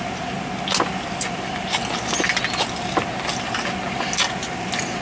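A person chewing a bite of fried chicken sandwich with the mouth closed: scattered soft mouth clicks and crunches, the sharpest about a second in, over a steady faint hum.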